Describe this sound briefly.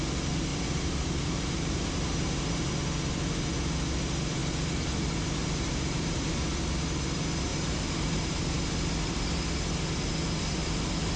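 Helicopter in flight.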